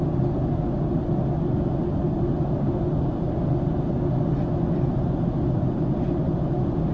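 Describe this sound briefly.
Steady low rumble inside the cabin of a Boeing 737-700 taxiing after landing, its engines at idle.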